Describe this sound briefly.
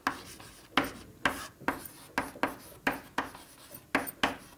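Chalk writing on a chalkboard.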